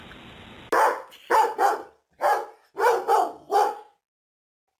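A pit bull–type dog barks seven times in quick succession, in short loud barks over about three seconds, after a second of faint hiss.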